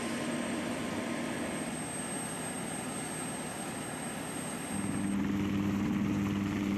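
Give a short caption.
AH-1Z attack helicopter running on the ground, its turboshaft engines and rotor turning.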